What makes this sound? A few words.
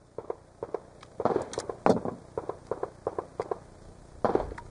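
submachine gun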